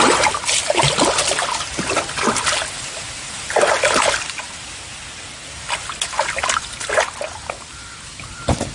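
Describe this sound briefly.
A hooked fish thrashing and splashing at the surface of shallow water as it is pulled in on a line, in several irregular bursts of splashing.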